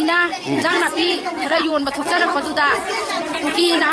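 A woman speaking, with people chattering around her.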